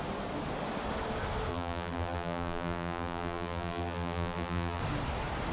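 Small mountain-stream waterfall and cascade rushing steadily: a loud, even wash of falling and tumbling water.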